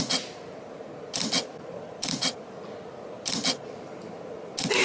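Camera shutter clicking, a sharp double click five times at roughly one-second intervals, like photos being snapped.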